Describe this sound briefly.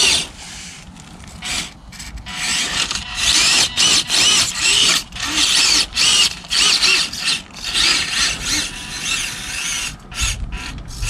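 Orlandoo 1/32 Toyota Tundra micro RC crawler's tiny brushed gear motor and drivetrain whining at a high pitch.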